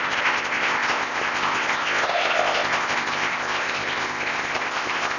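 Many people clapping steadily: applause from the seated members of a parliament chamber, marking the end of a speech.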